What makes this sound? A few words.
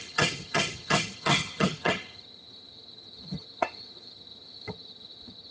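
tool strikes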